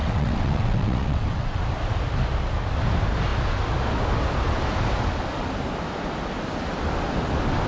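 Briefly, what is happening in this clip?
Small waves breaking and washing up the sand at the water's edge.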